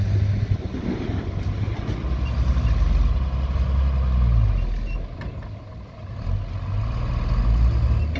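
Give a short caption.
Dump truck's diesel engine running, its note rising and falling, as the hydraulic tipper bed raises and the load of dirt slides out.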